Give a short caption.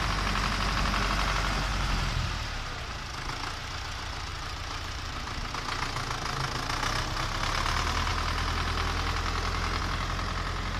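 Diesel engine of a heavy snow-clearing vehicle working.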